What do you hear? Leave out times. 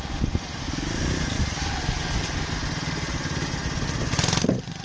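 Small single-cylinder pit bike engine on the move, revving up and falling back through the gears.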